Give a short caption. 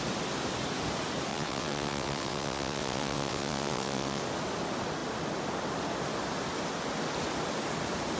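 Ocean surf breaking offshore and shallow waves washing up a flat sandy beach, a steady rushing wash of water.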